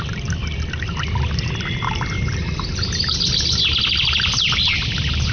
Beselich Niedertiefenbach, Ton - source of little creek
source of a little creek. unavoidable plane noise.
Germany